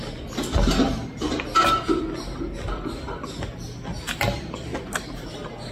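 Steel spoon clinking and scraping against a metal plate while scooping up chatpat (spiced puffed rice), with a short ringing clink about one and a half seconds in and a few sharper clicks near the end.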